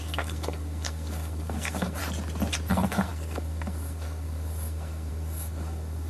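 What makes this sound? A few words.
dog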